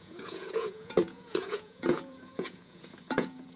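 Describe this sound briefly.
Metal ladle stirring onions and tomatoes frying in ghee in an aluminium pot.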